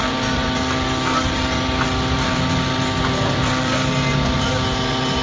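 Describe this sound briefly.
Woodworking jointer running with a steady hum while a wide board is fed on edge across its cutterhead, with brief high hissing bursts now and then.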